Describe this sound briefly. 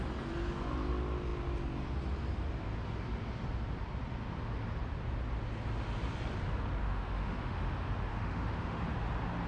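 Road traffic.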